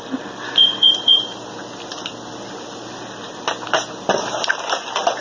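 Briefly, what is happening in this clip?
King crab leg shells being cracked and picked apart by hand, with scattered sharp clicks and two busy stretches of crackling over a steady low hum.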